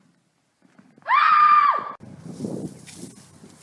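A single loud, high-pitched scream about a second in, held at one pitch for under a second and then cut off. It is followed by outdoor wind-like noise.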